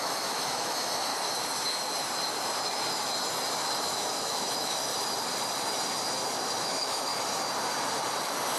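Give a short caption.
BAE Hawk T1 jet trainers taxiing at low power: the Adour turbofans' steady high whine over a rushing hiss.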